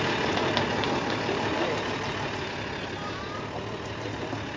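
A vehicle engine running with a steady rumble and hiss that fades slowly.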